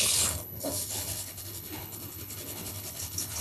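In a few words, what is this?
tap water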